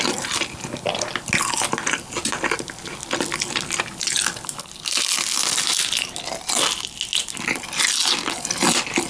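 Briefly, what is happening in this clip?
Close-miked biting and chewing of crispy fried chicken: a dense run of crunches as the fried crust and skin break.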